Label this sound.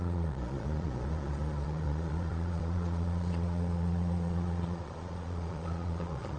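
motor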